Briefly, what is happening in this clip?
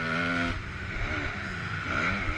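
Honda MX2 motocross bike's engine at race pace, its pitch climbing and dropping repeatedly as the throttle is opened and shut through the corners and gears. Heavy wind buffeting and rattle on the helmet-mounted microphone run underneath.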